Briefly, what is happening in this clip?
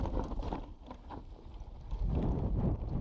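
Mountain bike descending a dirt forest trail at speed: wind buffeting the microphone, tyres rumbling over the dirt, and the bike rattling and knocking over bumps.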